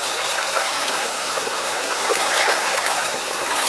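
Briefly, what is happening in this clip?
Bare feet wading through a shallow stream, the water sloshing and splashing at each step over the murmur of flowing water.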